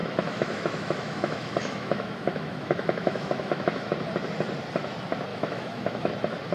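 Fireworks going off in a rapid, irregular string of dull pops and crackles, several a second without a break.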